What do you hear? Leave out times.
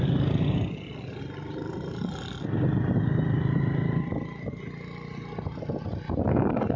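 Motorbike engine running while riding along a road, with wind noise on the microphone; the sound swells and eases a few times.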